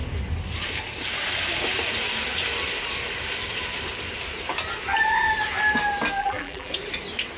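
Hot oil sizzling in a wok as battered anchovies fry. About four and a half seconds in, a rooster crows once, a held call of nearly two seconds that is the loudest sound.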